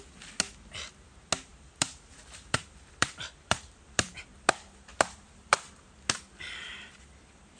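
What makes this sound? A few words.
stake pounding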